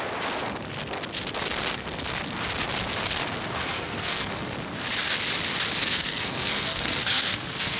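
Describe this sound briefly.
Wind buffeting the microphone of a phone on a moving motorcycle, over the steady run of the engine and tyres on the road.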